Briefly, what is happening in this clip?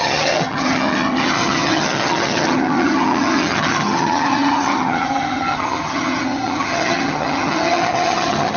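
Drift car's engine revving hard, its pitch swinging up and down again and again, with the rear tyres squealing and skidding as the car spins donuts.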